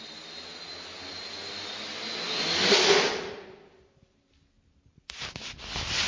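S500 quadcopter's brushless motors and propellers spinning up for a lift-off attempt that fails: a whooshing noise with a high steady whine swells over about three and a half seconds, then cuts off about three seconds in. After a short quiet, a run of clattering knocks and rustles near the end.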